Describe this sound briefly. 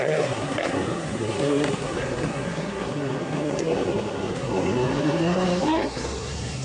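BMW M cars' engines revving and pulling away.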